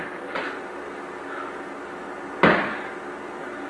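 Padded pugil sticks striking each other in sparring: a hard smack right at the start, a lighter knock about half a second later, and a second, louder smack about two and a half seconds in, each with a short echo.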